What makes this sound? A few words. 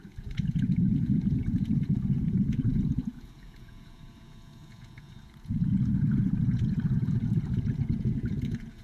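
scuba bubbles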